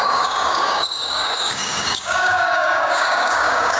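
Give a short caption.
Volleyball play in a reverberant sports hall: high voices shouting and calling over the court.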